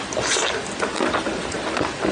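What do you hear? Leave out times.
A person eating spicy fried chicken wings and drumsticks by hand: irregular biting and chewing, with many short, sharp wet clicks and smacks from the mouth.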